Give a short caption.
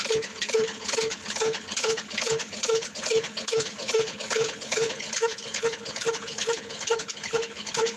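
Old black desi horizontal diesel engine running steadily, its heavy flywheel turning.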